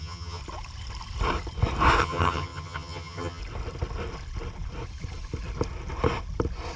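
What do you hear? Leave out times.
Small boat moving across floodwater: water sloshing and gurgling against the hull over a steady low rumble.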